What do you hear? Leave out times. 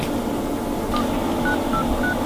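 Phone keypad tones.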